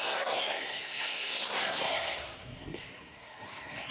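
Radio-controlled cars racing past at speed: a motor whine and tyre rush that swells to its loudest a little under two seconds in, then fades.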